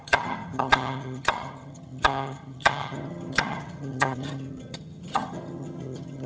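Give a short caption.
Chef's knife slicing chili peppers into rings on a wooden cutting board.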